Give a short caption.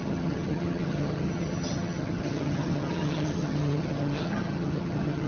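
Bus engine running with a steady drone, heard from inside the passenger saloon.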